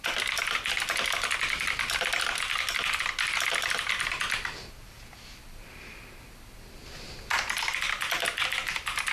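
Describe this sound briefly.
Typing on a computer keyboard.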